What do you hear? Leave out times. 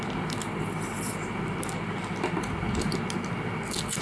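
Thin clear plastic bag crinkling in irregular short bursts as a paper cutout is handled inside it, over a steady low background rumble.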